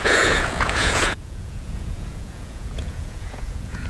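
A man's breathy laughing and heavy breathing close to the microphone, cut off abruptly a little over a second in; after that only a low steady rumble of wind on the microphone.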